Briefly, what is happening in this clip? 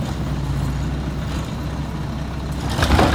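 Mack MR garbage truck's diesel engine running.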